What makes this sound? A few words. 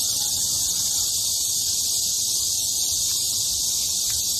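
insects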